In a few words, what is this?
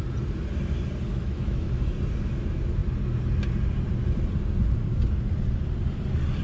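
car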